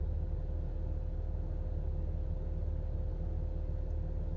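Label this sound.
car engine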